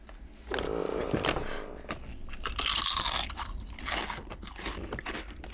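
Two people biting into potato chips together, Ruffles and Lay's, and chewing them: the crunching starts about a second in, is loudest and sharpest around the middle, then fades to softer chewing.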